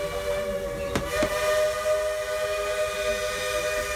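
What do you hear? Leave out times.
Steam locomotive's chime whistle blowing one long, steady chord over the low rumble of the train running.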